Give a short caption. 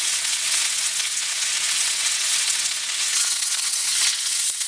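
Beef tenderloin steak sizzling steadily as it sears in a hot skillet, the sizzle jumping up as the steak is laid into the pan.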